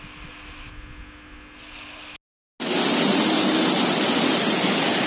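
A faint low rumble with a steady low hum, then after a brief cut a loud, even rush of water from a swollen, fast-flowing river in flood after days of rain.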